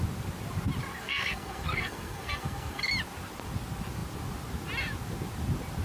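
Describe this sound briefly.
Short, harsh calls from a resting flock of gulls and black skimmers.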